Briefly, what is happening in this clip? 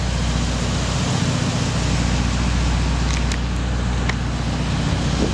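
Idling buses and generators running together as one unbroken low engine drone with a steady hum.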